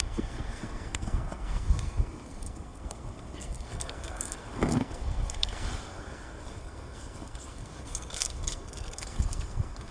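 Scattered light clicks and metallic rattles of fishing gear and a phone being handled, over a low rumble of wind on the microphone.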